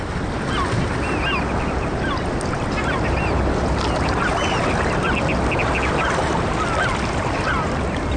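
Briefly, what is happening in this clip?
Small shorebirds calling.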